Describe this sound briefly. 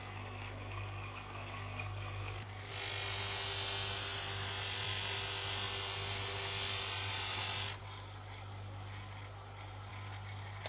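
DeWalt bench grinder running steadily with a cardboard wheel fitted.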